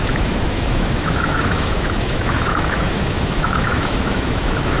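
Shallow water sloshing as a thrown cast net is hauled in by its rope, with soft splashes every second or so over a steady low noise.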